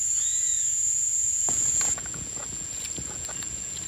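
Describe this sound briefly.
Green parrots moving about on dry dead branches: scattered clicks, scratches and rustles of claws and beaks on wood.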